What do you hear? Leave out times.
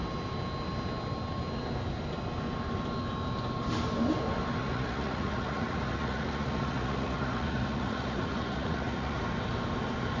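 Benchtop drill press running steadily, a constant motor hum with a thin whine over it, as the bit is fed down into wood and a scrap circuit board.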